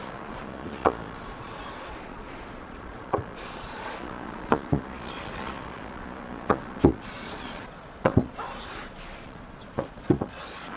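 About ten sharp knocks on wood at irregular intervals, several coming in quick pairs.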